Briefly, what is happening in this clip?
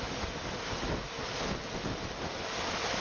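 River water rushing over rocky falls and rapids, a steady hiss, with wind buffeting the microphone.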